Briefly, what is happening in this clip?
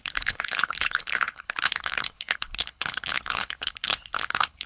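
Adhesive tape handled and peeled close to the microphone: rapid, irregular sticky crackling, in louder stretches with short lulls.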